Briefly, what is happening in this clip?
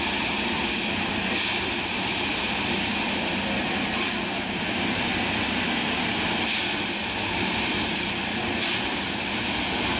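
Plasser & Theurer 09-3X tamping machine (Strukton CSM 3) working along the track.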